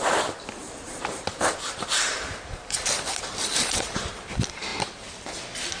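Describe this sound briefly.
Footsteps of a person walking.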